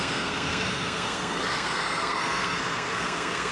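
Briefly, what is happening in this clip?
Front-end wheel loader's diesel engine working under load as it pushes snow. It runs steadily.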